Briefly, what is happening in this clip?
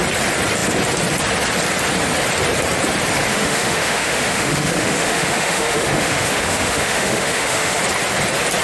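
Steady rain with low rolling thunder rumbling underneath.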